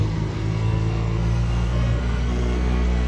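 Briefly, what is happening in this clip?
Small vehicle engine running while driving along a dirt track, its low hum stepping up and down in pitch with the throttle.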